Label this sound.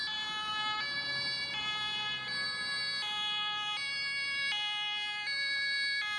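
siren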